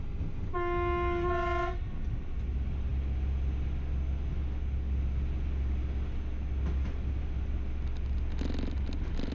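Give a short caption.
Class 840 RegioSpider diesel railcar on the move, its wheels and bogie giving a steady loud rumble on the track.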